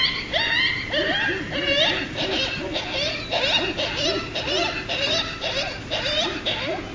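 A chorus of short animal calls, overlapping and repeated several times a second, many of them rising or arched in pitch.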